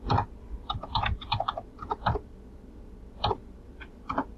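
Computer keyboard being typed on: a quick, irregular run of keystrokes over the first two and a half seconds, then a few single taps.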